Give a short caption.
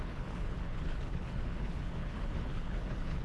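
A car driving on a rain-soaked expressway: a steady low rumble of tyres and engine, with the hiss of rain and spray and a few faint ticks of drops.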